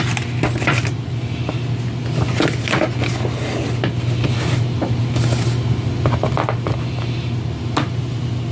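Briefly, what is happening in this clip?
Paper rustling and crinkling as an envelope and gift wrap are handled and opened, in irregular scrapes and crackles over a steady low hum.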